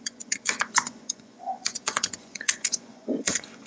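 Typing on a computer keyboard: a quick, irregular run of keystrokes, with one louder key press near the end.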